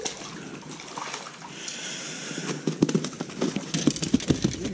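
A hooked crappie splashing at the water's surface as it is brought to the net, then a run of short knocks and clatters as the landing net with the fish comes aboard the boat.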